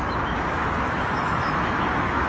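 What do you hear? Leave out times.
Short, high-pitched calls of small songbirds, many times and scattered throughout, some in quick series, over a steady low background rumble.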